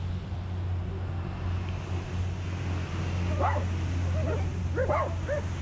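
A small dog giving a quick run of short, high calls that rise and fall, starting a little past halfway, over a steady low hum.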